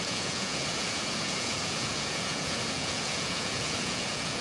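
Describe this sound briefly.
Mountain stream pouring down small rocky cascades: a steady rush of falling, churning white water.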